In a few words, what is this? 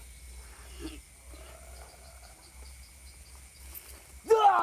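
insects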